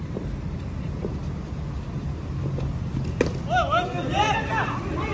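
Steady low rumble of a noisy indoor sports hall. About three and a half seconds in comes one sharp crack of a cricket ball, followed at once by players' calls and shouts.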